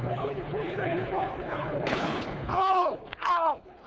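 Crowd voices murmur, then a single loud gunshot cracks about two seconds in. Right after it a man gives two loud cries, each falling in pitch: the cries of someone who has just been hit.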